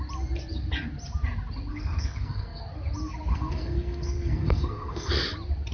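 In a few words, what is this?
rooster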